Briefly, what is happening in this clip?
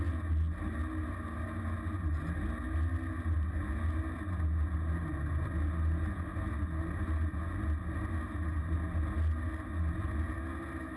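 Small off-road vehicle's engine running while being ridden, its pitch rising and falling again and again as the throttle changes, over a heavy low rumble.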